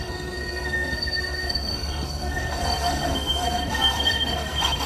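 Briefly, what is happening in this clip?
Tram rolling on its rails with a steady low rumble.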